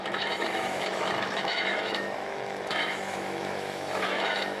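Leenova electric juice machine running with a steady motor hum, its grinding rising and falling in rough surges as vegetables are pressed through.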